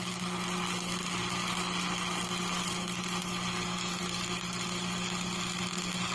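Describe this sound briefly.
Stick arc welding with a Lincoln AC-225 transformer welder, laying a bead on a steel plow bracket.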